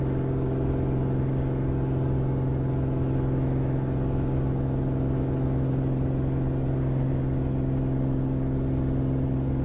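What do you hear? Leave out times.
Single-engine piston airplane's engine and propeller throttling up from idle to full takeoff power.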